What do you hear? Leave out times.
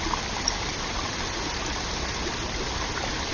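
Small stream cascading over mossy boulders: a steady rush of falling and splashing water with a few faint drips.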